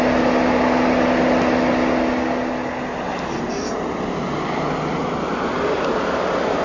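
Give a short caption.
An engine running at a steady speed, a constant hum over a rushing hiss.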